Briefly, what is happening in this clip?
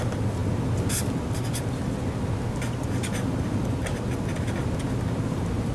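Pen writing on paper: short, irregular scratching strokes as equations are written out, over a steady low hum.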